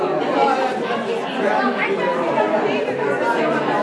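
Several people chatting at once, their voices overlapping into a steady hubbub in a large hall.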